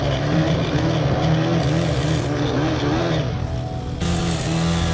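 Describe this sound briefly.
ATOM 561 petrol lawn edger running hard, its blade cutting along a concrete path edge and throwing dust; the engine note dips and recovers as the blade bites into the grass and soil.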